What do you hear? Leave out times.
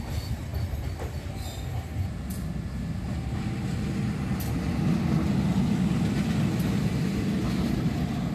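Passenger train coaches passing close by, wheels rumbling and clacking over the rails.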